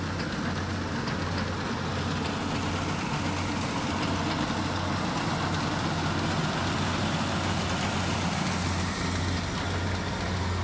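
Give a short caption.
Rice combine harvester running steadily as it cuts and threshes.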